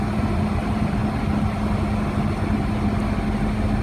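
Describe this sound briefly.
Boeing 757-200's Pratt & Whitney PW2000-series turbofans at takeoff thrust, heard from inside the cabin over the wing: a steady engine drone with a low hum and a higher whine.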